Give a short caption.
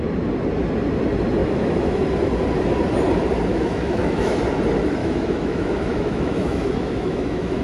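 New York City subway train on the Lexington Avenue 4/5/6 line running past on the neighbouring tracks.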